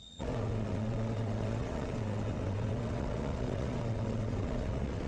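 All-terrain vehicle's engine running at a steady pace while driving, a loud, even drone that holds its pitch. It starts abruptly about half a second in.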